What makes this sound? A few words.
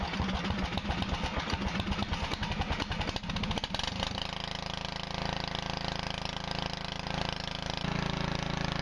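mower engine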